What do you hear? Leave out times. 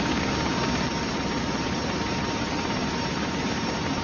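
Steady in-flight roar of the HC-130N tanker's turboprop engines and rushing air, with a thin, steady high whine running through it.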